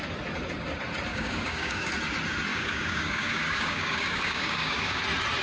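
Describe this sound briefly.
HO scale Rivarossi IHC 2-8-2 Mikado model steam locomotive running on the layout track: a steady whir from its electric motor and gears, with the wheels rolling on the rails.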